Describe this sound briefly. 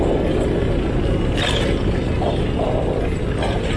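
Bicycle rear-hub freewheel ticking in short spells as the rider coasts, over a steady low rumble of street noise.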